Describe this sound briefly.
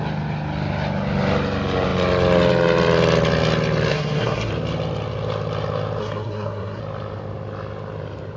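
Single-engine vintage propeller airplane flying past.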